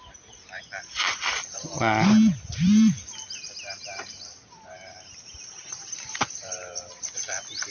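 Small birds chirping high and thin throughout in dry woodland, with two short, loud voiced calls a little over one and a half seconds in, each rising and falling in pitch.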